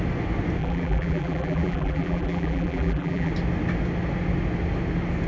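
Steady cabin noise inside an airliner on its descent: the jet engines and rushing airflow as an even roar, with a steady low drone underneath.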